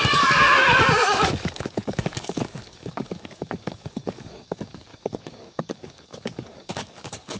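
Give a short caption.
Horses neighing over a continual rapid clip-clop of hoofbeats.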